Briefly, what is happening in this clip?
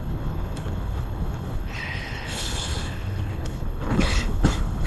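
Steady low background rumble with scattered knocks and clicks.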